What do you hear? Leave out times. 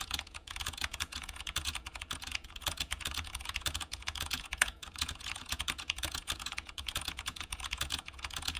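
i-Rocks K65M mechanical keyboard with tactile Cherry MX Brown switches and doubleshot PBT keycaps being typed on.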